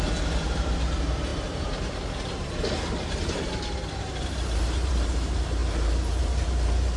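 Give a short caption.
Inside a MAZ-203 city bus: the engine and drivetrain run with a faint falling whine as the bus slows.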